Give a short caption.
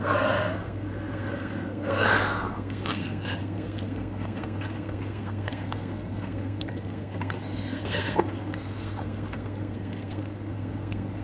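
Close-up eating sounds of spicy instant ramen.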